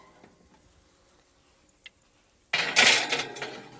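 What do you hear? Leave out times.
A wall oven door is pulled open with a sharp clunk.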